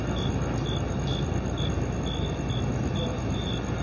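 Steady low outdoor background rumble, with a high chirp repeating about twice a second.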